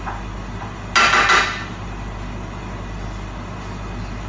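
Metal cookware clattering on a stovetop, three quick knocks about a second in, over a steady low kitchen hum.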